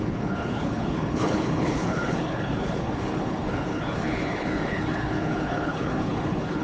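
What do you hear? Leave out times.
Steady rumble and hum of a busy train station.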